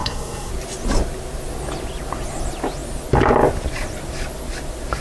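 Light handling sounds on a workbench mat as teardown debris is cleared away: a few small taps, then a short, louder scrape about three and a half seconds in.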